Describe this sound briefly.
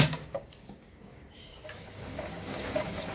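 Brother Pacesetter Super Deluxe sewing machine stitching a decorative pattern through denim.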